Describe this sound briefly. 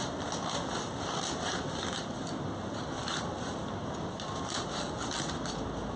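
A long-bladed knife cutting through a thick bunch of green marigold (cempasúchil) stems.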